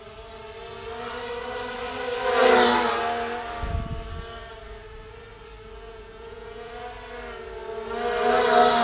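Electric RC car's motor whining steadily, its pitch slowly rising and falling. It passes close to the ground-level camera twice, about three and nine seconds in, each time with a loud rush of tyres on paving, and there is a low thump about four seconds in.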